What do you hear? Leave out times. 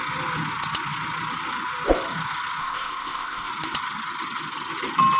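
Tractor diesel engine running steadily under an even hiss while a front loader tips sand into a trolley.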